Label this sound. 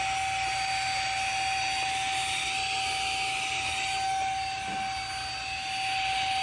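vacuum cleaner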